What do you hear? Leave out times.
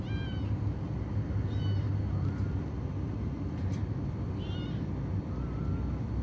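Cat meowing over and over.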